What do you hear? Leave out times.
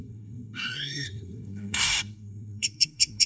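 Ashy drongo singing.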